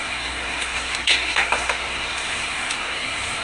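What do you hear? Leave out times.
Claw hammer and hands working at a nailed wooden crate as it is pried open.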